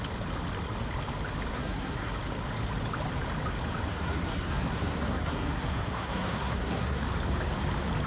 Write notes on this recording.
The Canada Memorial remembers the one million Canadians who served with British forces during the two World Wars. It faces in the direction of the Canadian port of Halifax in Nova Scotia, from where many Canadian service personnel sailed for Europe. Recorded on a Zoom H2n. There is a little wind noise as I forgot to take the wind shield with me!